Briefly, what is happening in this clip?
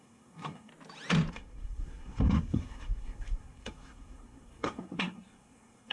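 Wooden frame pieces, bar clamps and a cordless brad nailer being handled on a workbench: scattered sharp clicks and knocks.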